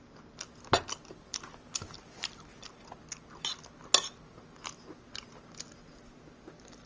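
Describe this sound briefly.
Close-up chewing and gnawing of stewed pork meat off the bone: soft wet mouth clicks and bites.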